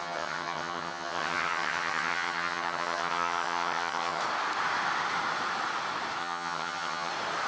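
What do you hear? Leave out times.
Toronto Rocket subway trains running on open-air track, the steady noise of their wheels on the rails swelling and easing as two trains pass each other in opposite directions.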